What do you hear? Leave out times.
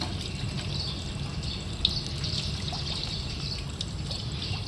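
Water trickling and flowing steadily in a narrow irrigation canal.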